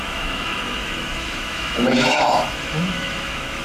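A short spoken Thai phrase, "mai chop" ("don't like"), about two seconds in, over a low, steady background hiss.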